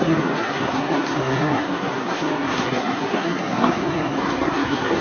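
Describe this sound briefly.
Water splashing and wind on the microphone.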